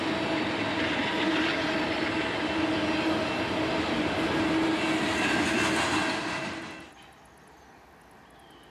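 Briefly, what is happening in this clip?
Diesel freight locomotive air horn sounding a chord in the long, long, short, long grade-crossing pattern.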